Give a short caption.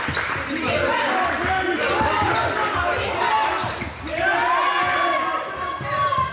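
Live basketball game sound on a hardwood court: the ball bouncing and sneakers squeaking as players run the floor, with players' voices.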